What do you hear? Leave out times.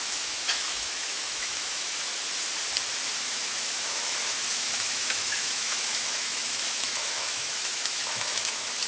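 Breeze rustling through the leaves of a bamboo grove: a steady hiss with scattered light clicks.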